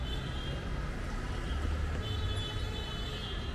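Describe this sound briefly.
Busy street traffic.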